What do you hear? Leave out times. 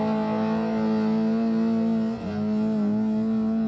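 Rally car engine held at steady high revs as the car pulls away from a standstill on gravel and drives off.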